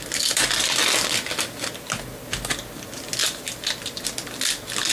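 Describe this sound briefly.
Foil trading-card pack wrappers crinkling and tearing as they are ripped open by hand, in irregular bursts with short pauses between.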